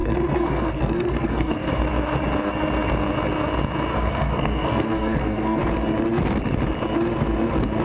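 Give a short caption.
Turbine engine of an unlimited racing hydroplane running flat out, heard from inside the cockpit. A steady whine sits over a loud rush of water and wind against the hull.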